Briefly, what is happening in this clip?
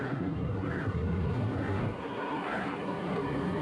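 GE diesel-electric locomotive approaching slowly.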